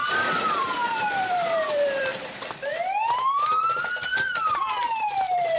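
Police car siren wailing, its pitch sweeping slowly up and down, about one full rise and fall every four seconds.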